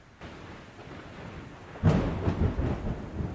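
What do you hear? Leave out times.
Thunderstorm.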